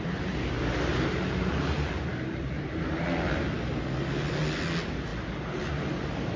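Several 450-class motocross bikes racing together on an indoor dirt track, their engines revving up and down as they brake and accelerate through the turns.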